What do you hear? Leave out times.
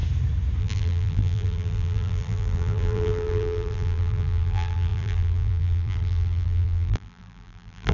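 Caterpillar D4C bulldozer's diesel engine running steadily as the dozer backs off its trailer and tracks up a gravel driveway.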